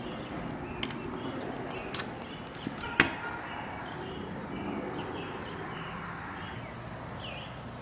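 Birds chirping over steady outdoor background noise, with a few sharp clicks; the loudest click is about three seconds in.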